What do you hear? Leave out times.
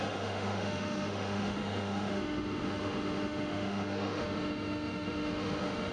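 HeadsUpRC 4248-800 brushless outrunner motor and 13x6.5 APC propeller of an electric RC L-4 Grasshopper droning in flight, heard from a camera mounted on the plane.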